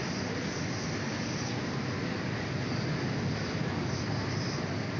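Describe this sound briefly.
Steady machine din of a garment pressing floor.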